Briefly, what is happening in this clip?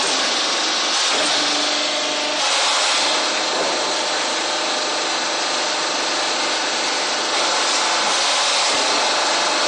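Hydraulic block-making press running: a loud, steady mechanical din from its electric motor and hydraulic pump, with whining tones that change pitch and loudness several times.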